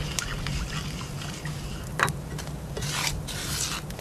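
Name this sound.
cooking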